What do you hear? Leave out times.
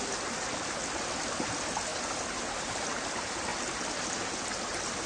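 Steady rain falling, with scattered ticks of drops.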